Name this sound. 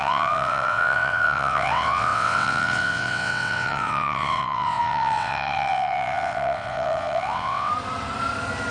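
siren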